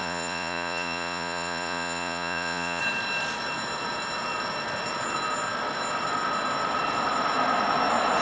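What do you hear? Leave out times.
An X2 (X2000) high-speed electric train approaching through the station.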